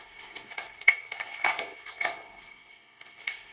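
A German Shepherd crunching dry kibble from a stainless steel bowl, in irregular bursts of chewing, with one sharp clink against the metal bowl about a second in.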